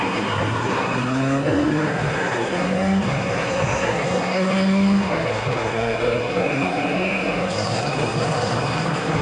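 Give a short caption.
Porsche 997 GT3 Cup race car's flat-six engine heard from inside the cabin at racing speed.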